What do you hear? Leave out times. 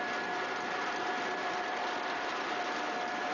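Electric-driven pellet mill running under load: a loud, steady mechanical din from the motor, gearbox and die, with a constant high whine on top. It carries the hiss and patter of pellets pouring out of the discharge chute.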